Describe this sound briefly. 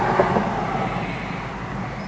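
Diesel locomotive's engine running as it creeps through a rail yard pulling covered hopper cars.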